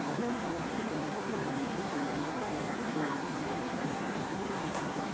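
A steady low electrical hum with a faint hiss, unchanging throughout.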